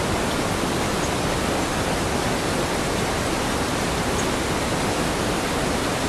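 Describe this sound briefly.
Steady outdoor background hiss: an even, featureless noise with no distinct events.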